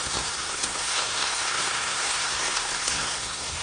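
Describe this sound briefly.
Vegetables sizzling as they are stir-fried in oil in a nonstick wok: scallions, shredded carrot, enoki mushrooms and bean sprouts. Chopsticks toss them and click now and then against the pan.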